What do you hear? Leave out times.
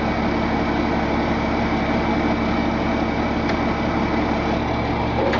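Tow truck's engine idling steadily.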